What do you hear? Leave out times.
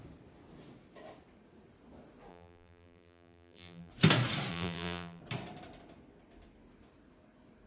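Oven door opening and the metal oven rack with the cake pan being pulled out. A few light knocks come first.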